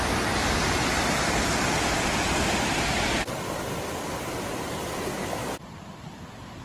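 Steady rush of white water from a tall mountain waterfall. It drops abruptly about three seconds in and again about five and a half seconds in, each time to a quieter rush of flowing water.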